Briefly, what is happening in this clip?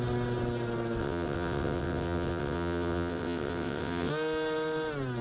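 Electric brushless motor (NTM 4248, 650 kV) of an RC plane swinging an 11x8 propeller, a steady whining hum.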